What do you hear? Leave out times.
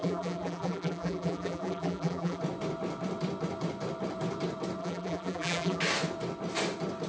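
CNY E900 computerised embroidery machine stitching a design on hooped fabric: a rapid, even needle rhythm with a steady motor hum.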